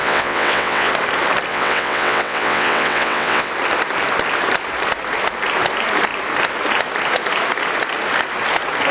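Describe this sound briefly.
A large hall audience applauding steadily without a break, with a few voices calling out above the clapping now and then.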